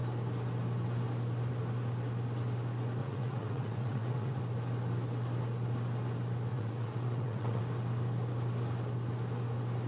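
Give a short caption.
Steady low hum with an even hiss over it, unchanging throughout, and a few faint soft ticks here and there.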